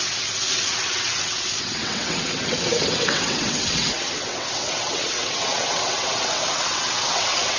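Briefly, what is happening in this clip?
Water spraying steadily onto a shaggy rug as it is washed, a dense hiss.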